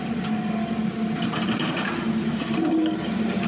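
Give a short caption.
Large Sany crawler excavator's diesel engine running steadily under load, with the steel bucket scraping and dragging across broken rock on the quarry floor.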